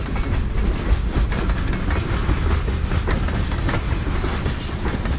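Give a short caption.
Freight train cars, covered hoppers and tank cars, rolling past close by.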